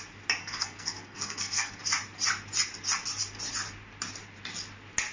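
Steel spatula scraping and stirring thick semolina kesari in a metal kadai, about three strokes a second: the kesari being sautéed in ghee.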